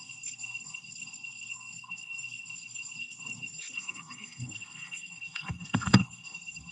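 Building fire alarm sounding a steady, unbroken high-pitched tone, heard over a video call through a laptop microphone. Faint rustling and handling noise, with a sharp knock about six seconds in.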